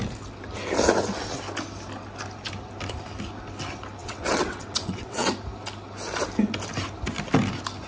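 Close-up eating by hand: chewing with wet mouth clicks and smacks, and fingers scraping food on the plate, with a few louder smacks about half a second in and around four seconds in.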